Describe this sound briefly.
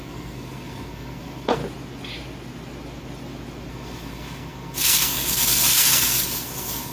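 Someone drinking a smoothie from a plastic blender cup.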